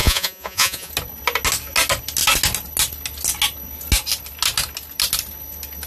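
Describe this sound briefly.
Twin-shaft shredder's hooked steel cutters crunching hard plastic toys: a rapid, irregular crackle of snapping and cracking plastic over the steady low hum of the machine.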